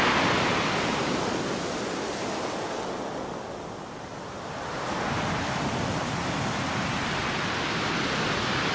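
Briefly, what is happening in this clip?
Ocean surf.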